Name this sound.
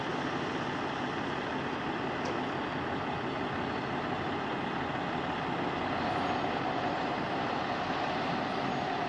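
semi truck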